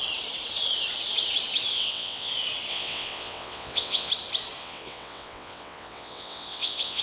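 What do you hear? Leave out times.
Small birds chirping: many quick, falling chirps keep on throughout.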